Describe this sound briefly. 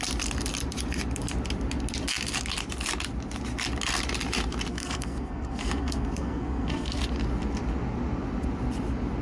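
Foil wrapper of an Upper Deck hockey card pack being torn open.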